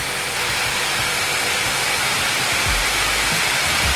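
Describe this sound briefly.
MSI GT Titan gaming laptop's cooling fans running at full speed, blowing hard through the rear vents. It is a steady, loud rush of air with a faint high whine on top.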